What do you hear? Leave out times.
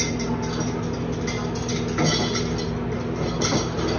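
Utensils and dishes clinking and rattling as someone rummages among them on a kitchen counter: a string of light clicks.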